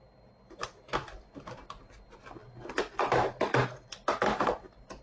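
Cardboard advent calendar door being worked open and its packaging handled: a run of crackles and knocks, busiest and loudest from about three seconds in.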